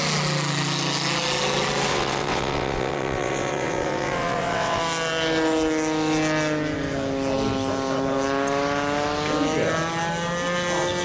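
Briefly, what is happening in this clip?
Moki radial engine of a large-scale RC F4U Corsair flying past low.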